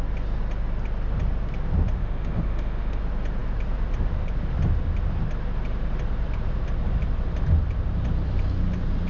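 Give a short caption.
Car running, heard from inside.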